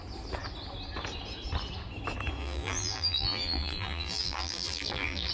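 Small songbirds singing high-pitched trills and chirps, louder in the second half, with a short falling run in the middle. Under them, footsteps crunch faintly and regularly on a dry dirt forest path.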